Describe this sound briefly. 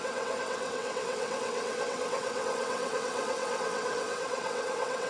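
KitchenAid stand mixer motor running steadily while it beats cake batter, a constant hum with a steady whine.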